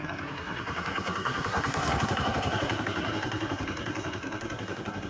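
An engine running steadily with an even throb, growing louder about two seconds in, then easing back.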